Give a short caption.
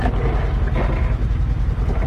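Off-road recovery vehicle's engine idling steadily close by.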